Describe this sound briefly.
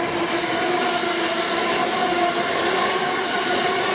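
Wagons of a long diesel-hauled aggregate freight train rolling past at speed: a steady rumble of wheels on rail.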